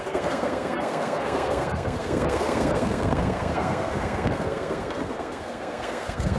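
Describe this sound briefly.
Freight train of loaded double-deck car-carrier wagons rolling past close by, a continuous loud rumble and rattle with repeated wheel thumps.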